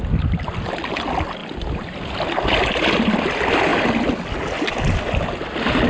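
Flowing river water, with wind gusting across the microphone in uneven low rumbles.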